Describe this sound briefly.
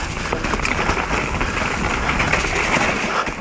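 Mountain bike rolling down a wet, root-strewn dirt trail, with steady tyre noise and rattling from the bike.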